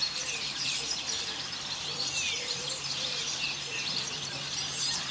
birds singing in my garden in february. I had to edit(cut out) the sound a bit to get rid of some car noises in the background. And I used a bit highpass filtering to get rid of unwanted noises.
ambient, singing, birds, ambiance, spring, bird, germany, garden, field-recording, nature